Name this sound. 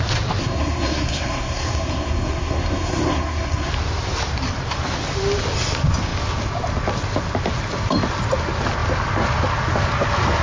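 passing vehicle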